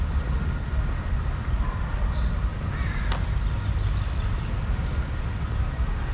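Outdoor ambience: a steady low rumble, with short high chirps of small birds coming and going and a single sharp click near the middle.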